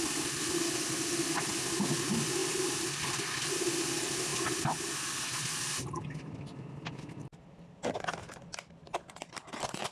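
Tap running steadily into a bathroom sink, cutting off abruptly about six seconds in. A few light clicks and knocks follow near the end.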